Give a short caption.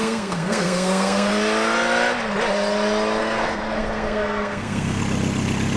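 Supercars accelerating hard one after another: the engine note climbs steeply and drops back at each upshift, again and again.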